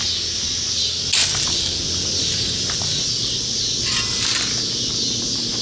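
Steady high drone of insects in summer outdoor ambience, with a single sharp knock about one and a half seconds in.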